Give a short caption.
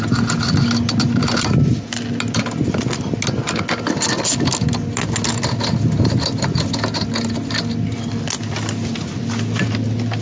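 Metal clinking and jangling of lug nuts and a lug-nut tool as the nuts are turned off a car wheel by hand. There are scattered sharp clicks over a steady low hum.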